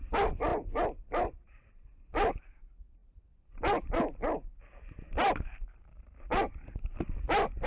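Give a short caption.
American foxhound barking hard and close to the microphone, short barks in irregular runs of two to five with brief pauses, baying at a wild boar. Under the barks, a heavy low rumble from the harness-mounted camera as the dog moves through snow.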